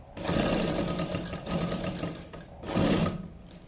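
Sewing machine stitching a zip into a suit's placket. It runs for about two seconds, stops briefly, then gives a second short burst about three seconds in.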